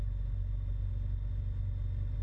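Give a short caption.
Honda NC750X's parallel-twin engine running steadily at road speed, recorded from on the bike.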